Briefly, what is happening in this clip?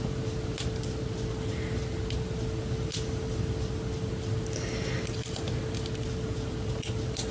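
A few faint, scattered plastic clicks and handling noises from opening a small shampoo bottle, over a steady low hum.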